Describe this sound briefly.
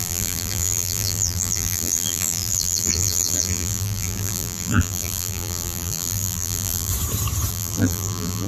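Pigs grunting close by while grazing.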